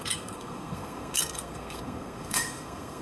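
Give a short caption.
Spring-steel brake pad shims being snapped onto a cast-iron caliper bracket.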